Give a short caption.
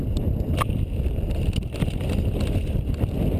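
Transition TR250 mountain bike riding fast down a dirt trail: a heavy rumble of tyres and wind buffeting the microphone, with many sharp clicks and rattles from the chain and frame over the bumps.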